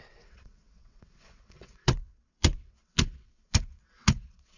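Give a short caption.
A short-handled pick chopping into stony earth.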